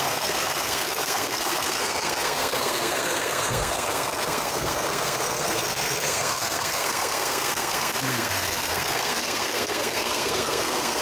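A small mountain stream running over rocks, a steady rushing and trickling that cuts in abruptly just after the start.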